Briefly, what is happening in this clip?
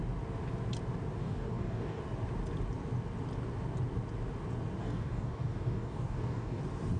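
Steady engine and road noise of a moving car heard from inside the cabin, a continuous low rumble with a few small clicks.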